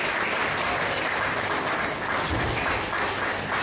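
Audience applauding, a dense spread of many hands clapping, with a short dull thump about two and a half seconds in.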